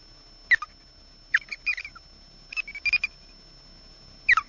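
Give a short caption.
Osprey giving alarm calls while defending its nest: a series of short, sharp whistled calls, several dropping in pitch.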